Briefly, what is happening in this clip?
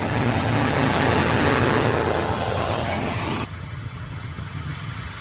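Avant 700-series compact loader's engine running steadily as the machine drives, with a low steady hum.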